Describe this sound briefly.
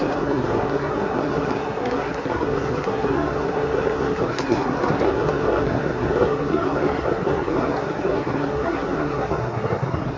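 Small motorcycle engine running steadily while riding.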